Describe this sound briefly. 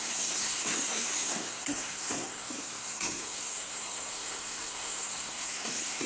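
Bamboo mushrooms frying in a metal kadai with a steady sizzle, while a metal spatula stirs and scrapes them. A few sharp clinks ring out as the spatula strikes the pan.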